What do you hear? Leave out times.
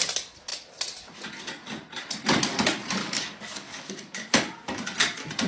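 Plastic pet carrier's metal wire door rattling and clicking as it is handled and swung shut. It is a fast, irregular run of sharp clicks.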